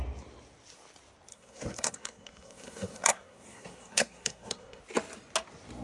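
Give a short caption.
Keys jangling and a run of sharp metal clicks and knocks as the latch on a truck bed camper's aluminium door is worked open.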